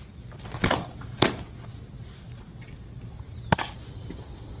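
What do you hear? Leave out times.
Softballs smacking into a catcher's leather mitt during pitching practice. There are five sharp smacks.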